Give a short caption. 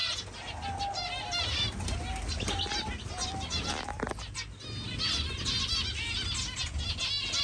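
A crowded aviary flock of zebra finches and canaries chirping and chattering without pause, a dense mass of rapid high calls, with wings fluttering among the perches. A few short, lower, held calls stand out now and then.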